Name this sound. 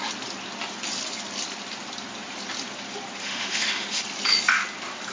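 tap water, cleaver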